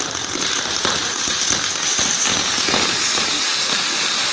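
Fireworks on a castillo, a pyrotechnic tower, burning: a steady fizzing hiss of spark-spraying set pieces with many sharp crackling pops scattered through it.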